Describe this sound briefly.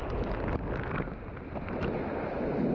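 Water rushing and spraying as a rider on a high-speed body water slide plunges down the chute and into the splash-down, with water and wind buffeting the microphone.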